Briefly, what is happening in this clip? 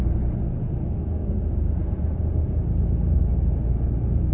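Steady low rumble of a truck heard from inside its cab.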